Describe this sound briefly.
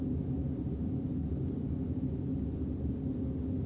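A steady low hum with some rumble, even throughout, with no distinct events.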